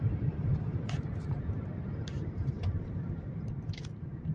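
Steady low road and engine noise inside a moving car, with several sharp ticks at irregular moments.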